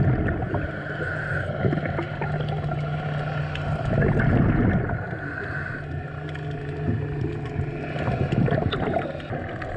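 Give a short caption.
Scuba diver breathing through a regulator underwater.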